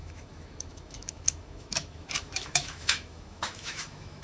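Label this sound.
tap wrench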